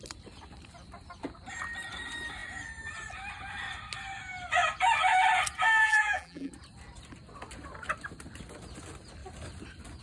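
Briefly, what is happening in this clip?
Chickens in a coop: a rooster crowing.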